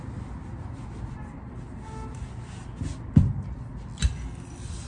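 Hands rubbing and smoothing plaid cotton shirt fabric on a worktable, then a heavy thump about three seconds in and a sharp knock a second later as a steam iron is taken up.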